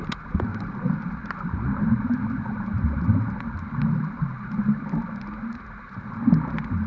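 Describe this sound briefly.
Muffled underwater noise picked up by a submerged camera.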